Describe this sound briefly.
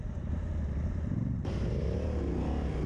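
Adventure motorcycle engine running off-road under changing throttle, its pitch rising and falling.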